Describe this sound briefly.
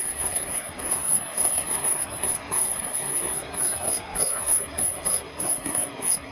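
Great tit nestlings begging in the nest: a continuous, very high chorus of thin, rapid peeps over a steady background hiss.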